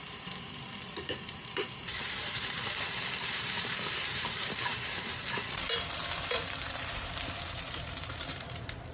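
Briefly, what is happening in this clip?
Eggplant chunks sizzling in oil in a frying pan, turned with metal tongs.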